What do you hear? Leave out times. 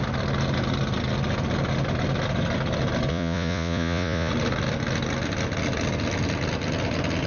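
An engine idling steadily.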